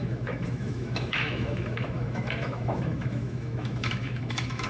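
Pool hall background: a steady low hum with scattered sharp clicks of billiard balls striking on nearby tables, the loudest about a second in.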